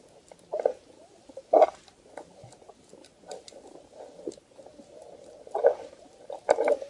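Underwater ambience: irregular crackling clicks and short low pops, the loudest about one and a half seconds in and again near the end.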